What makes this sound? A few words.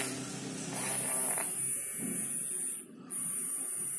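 electric motor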